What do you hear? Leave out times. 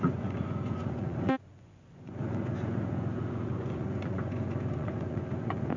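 Chevy Blazer ZR2's 4.3-litre V6 engine running steadily as the truck pulls away under its own power after a fuel pump replacement.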